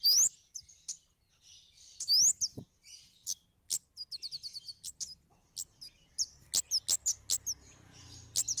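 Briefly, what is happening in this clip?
Orange-bellied flowerpecker (kemade, cabai bunga-api) calling.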